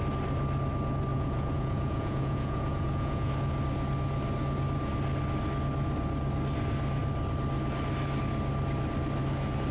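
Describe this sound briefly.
Diesel locomotive engine running steadily under way, heard from inside the cab.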